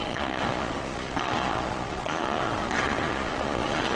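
Padel ball impacts: five sharp knocks, spaced about a second apart, each echoing in a large indoor hall.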